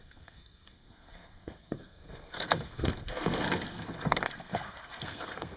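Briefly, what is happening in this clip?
Plastic kayak being hauled out onto a dirt bank: the hull scrapes and bumps over the ground in uneven spells.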